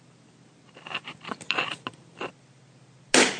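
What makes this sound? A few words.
rifle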